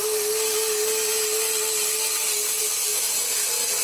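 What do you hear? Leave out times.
Small electric motor of a model narrow-gauge field-railway locomotive running as it pulls tipper wagons along the track: a steady whirring whine with a hiss.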